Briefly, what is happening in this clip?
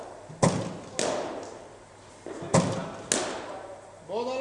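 Cricket balls knocking in an indoor net.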